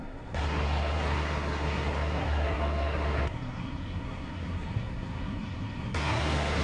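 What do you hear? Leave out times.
Tractor pulling a grain cart alongside a combine harvester harvesting corn: a steady low machinery rumble under loud rushing noise.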